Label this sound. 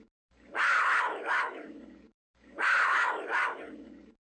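big cat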